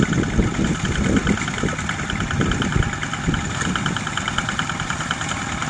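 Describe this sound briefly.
Single-cylinder diesel engines of two-wheel walking tractors running as they haul trailers of rice sacks.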